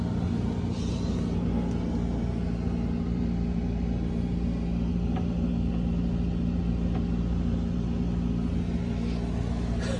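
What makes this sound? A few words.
motor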